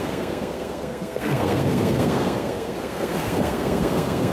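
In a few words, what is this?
wind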